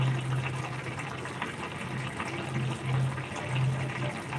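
Egg curry gravy simmering in a pan, a steady crackly bubbling, with a low steady hum underneath.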